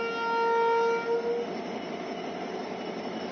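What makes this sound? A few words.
train horn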